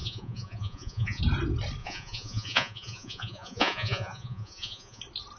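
Oil sizzling and crackling in a frying pan around egg-stuffed bitter melon pieces, with sharp clinks and scrapes of a metal spatula against the pan as the pieces are lifted out. A low hum stops about four seconds in.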